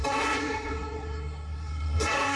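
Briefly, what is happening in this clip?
WDP4B diesel locomotive, with its EMD two-stroke engine, approaching and passing at speed.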